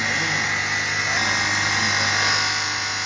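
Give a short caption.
Bench grinder running with a steady motor hum while rusty steel pliers are pressed against its spinning wheel to grind and polish off the rust.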